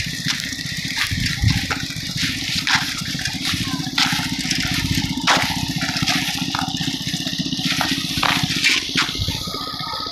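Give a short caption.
Outdoor ambience of someone walking on dry ground and grass: irregular footstep crunches and crackles over a steady low hum.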